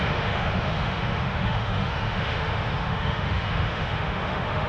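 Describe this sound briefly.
Widebody twin-jet airliner engines running on departure.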